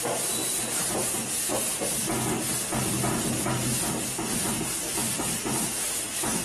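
A whiteboard eraser rubbing back and forth across a whiteboard in repeated wiping strokes as marker writing is wiped off.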